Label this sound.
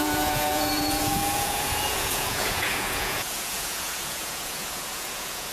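train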